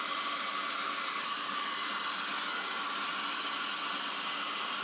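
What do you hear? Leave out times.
Small handheld hair dryer running on its high setting, a steady loud rushing of air with a faint motor hum.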